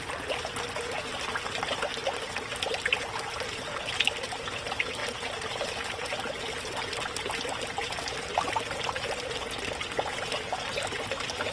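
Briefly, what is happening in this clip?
Small backyard pond fountain: a submersible pump's spray head splashing and trickling water steadily back onto the pond surface.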